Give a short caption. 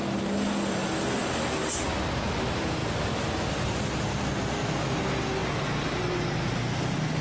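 Diesel trucks labouring up a steep mountain road and passing close by, engines working hard under load, their note rising and falling as they pull through the bends.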